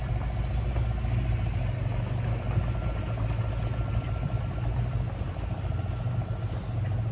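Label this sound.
bulldozer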